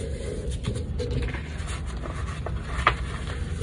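Hands folding and sliding a sheet of 12x12 craft paper: soft paper rustling and rubbing, with a sharp tick about three seconds in.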